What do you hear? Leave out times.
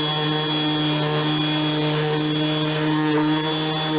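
A Ryobi RROS18C 18 V brushless 125 mm random orbital sander runs at its third speed setting, sanding a wooden board with 80-grit paper. It gives a steady, even-pitched motor hum over the hiss of the paper on the wood.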